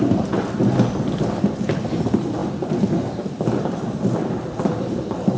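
Large audience applauding, a dense steady clatter of many hands clapping.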